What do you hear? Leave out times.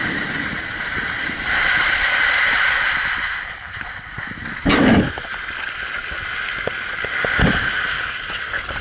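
Skis scraping and hissing over groomed snow through a run of turns, swelling and fading as the edges bite in each turn.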